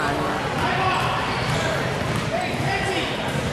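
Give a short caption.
A basketball being dribbled on a hardwood gym floor, with voices and the footfalls of players and spectators echoing in the large gym.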